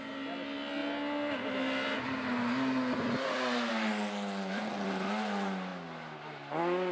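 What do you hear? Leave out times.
Small hatchback race cars running an autoslalom, their engines revving up and dropping back over and over as they brake and accelerate between the cones. Tyres squeal at times.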